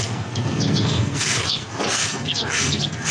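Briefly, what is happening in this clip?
Broom sweeping.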